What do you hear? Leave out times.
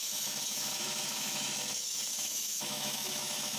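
Belt grinder running.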